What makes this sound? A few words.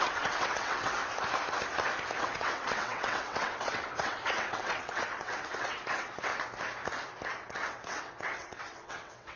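applause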